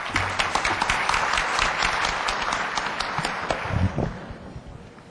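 Audience applauding, a dense patter of clapping that dies away about four to five seconds in.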